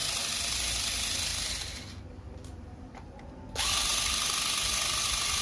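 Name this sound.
electric screwdriver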